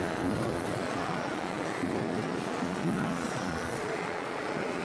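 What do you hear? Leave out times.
Several 1/10-scale two-wheel-drive RC buggies racing on a carpet track in a large hall: a steady wash of motor whine and tyre noise, with whines rising and falling as the cars accelerate and slow.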